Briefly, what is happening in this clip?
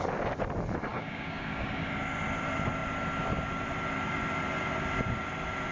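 Combine harvester diesel engine running steadily under load while towing a bogged-down combine through paddy mud.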